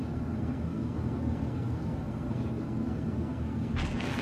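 Steady low background rumble. About four seconds in, a burst of rustling starts as a packet of saris is picked up.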